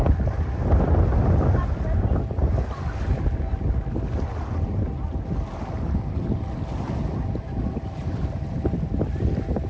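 Strong wind buffeting the microphone outdoors: a loud, low rumble that swells and eases in gusts.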